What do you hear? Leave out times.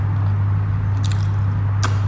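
Close-up eating by hand: a person chewing soft food (chana dal and paneer curry) with wet mouth sounds, and fingers squishing food on a plate. Many small irregular clicks run over a steady low hum.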